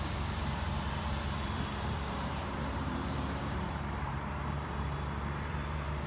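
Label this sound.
greens mower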